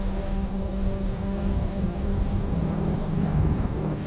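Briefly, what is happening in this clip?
DJI Phantom quadcopter's motors and propellers droning, heard close up through the GoPro mounted on the drone, the pitch shifting as the motors change speed.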